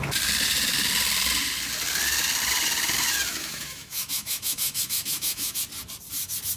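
Pneumatic orbital sander running on hardened filler on a fiberglass jet ski hull, a steady hiss with a faint whine that rises and falls. About three and a half seconds in it gives way to hand sanding with a sanding block, even back-and-forth strokes about four a second.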